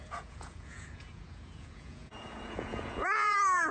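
Alaskan Malamute crying on its lead: a short rising whine at the start, then a louder howl-like 'woo' near the end that rises and falls in pitch.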